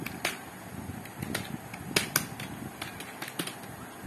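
Typing on a computer keyboard: about a dozen sharp key clicks at an uneven pace, over faint low background noise.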